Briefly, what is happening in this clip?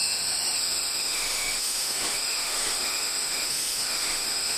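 Cordless drill spinning a 2-1/8-inch hole saw through a wooden door to bore the lock cross-bore.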